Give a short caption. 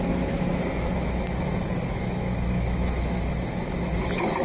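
Engine of heavy construction machinery running steadily with a low hum.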